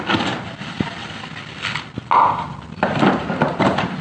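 Thin plastic of a large water jug knocking and crinkling as a cobra is put into it and the jug is handled, with one sharper, louder knock about two seconds in.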